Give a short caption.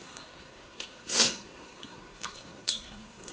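Close-up eating sounds of spicy instant noodles: wet chewing and several short slurps.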